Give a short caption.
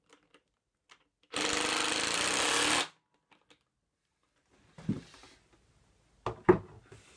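Makita cordless impact driver hammering screws into a wooden jig: a short burst.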